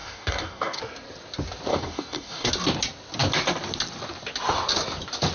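Irregular knocks, scuffs and bumps of a person clambering down through a narrow hatch among the metal frames inside a flying boat's hull.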